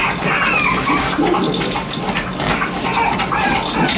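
Puppies making high, wavering whines and little growls as they tug at a plush toy, with soft scuffling between the calls.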